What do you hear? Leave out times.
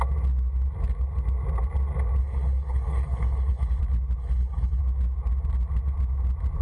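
Wind rumbling on a bicycle-mounted action camera's microphone during a road bike descent, with tyre noise on the asphalt.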